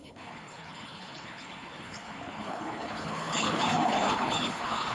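A vehicle passing on the street, swelling to its loudest about four seconds in and then fading, while a bird chirps several times in quick succession.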